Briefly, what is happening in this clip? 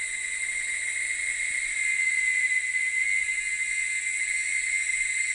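A dusk chorus of insects: several high, steady tones layered together.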